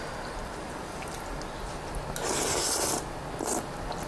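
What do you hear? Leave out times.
Close-up mouth sounds of a person eating rice noodles in coconut curry with fresh vegetables.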